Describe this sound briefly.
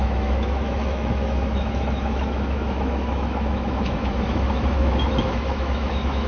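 Heavy diesel earthmoving machinery running steadily.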